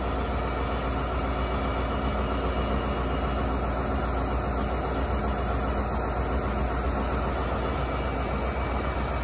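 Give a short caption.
Siemens Charger SC-44 diesel locomotive idling at a standstill, with a steady low engine drone.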